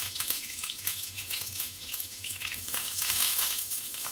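Fresh curry leaves and dried red chillies sizzling and crackling in hot oil with mustard seeds, a South Indian tempering, with rapid pops throughout.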